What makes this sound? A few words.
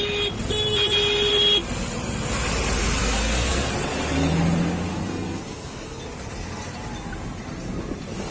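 vehicle horn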